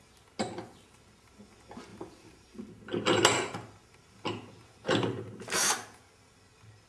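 Wooden pieces and a cordless drill handled on a wooden workbench: a handful of separate knocks and scrapes, the loudest cluster a little past the middle.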